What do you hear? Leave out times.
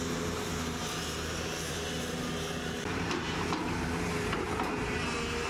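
Large Volvo EC480DL crawler excavator's diesel engine running steadily under load as it digs and loads.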